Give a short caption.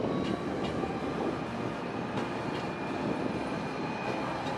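An Alstom Citadis Dualis tram-train passing on its track: a steady rush of wheels on rail with a faint, thin, steady whine over it and a few light clicks.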